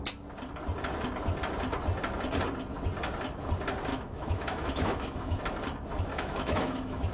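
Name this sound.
engine starter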